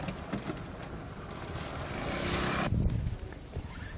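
A motor vehicle passing close by, its engine and road noise growing louder over about a second, then cut off abruptly.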